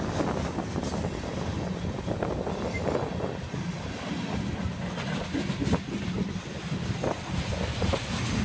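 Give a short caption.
Freight train of coal hopper cars rolling past close by: a steady rumble of steel wheels on rail with frequent clicking as the wheels cross rail joints, and some high wheel squeal.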